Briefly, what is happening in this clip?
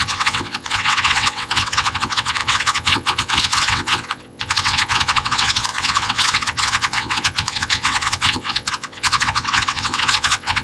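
Typing on a Dareu EK868 mechanical keyboard with Kailh Red linear switches: a fast, dense run of keystroke clacks.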